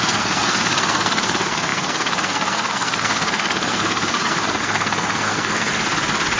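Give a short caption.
Marine One, a Sikorsky VH-3D Sea King helicopter, running on the ground with its main rotor turning.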